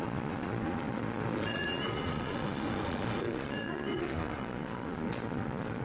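Steady rumble and hum of a subway train standing at an underground station platform. From about one and a half to three and a half seconds in, a brighter hiss and a few short steady tones are heard.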